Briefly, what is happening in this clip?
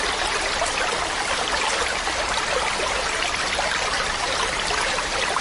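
A stream running steadily, its water making a constant fine babble.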